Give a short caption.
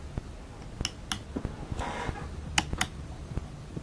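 Keys of a 4x4 keypad clicking as they are pressed and released: about seven presses at uneven intervals, several heard as a close pair of sharp clicks.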